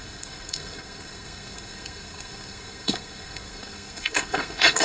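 Small sharp clicks of watchmaker's metal tools against the parts of a Bulova Accutron 214 movement being dismantled: one click about three seconds in, then a quick run of clicks near the end.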